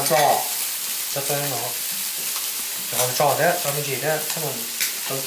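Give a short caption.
People talking in short stretches over a steady background hiss.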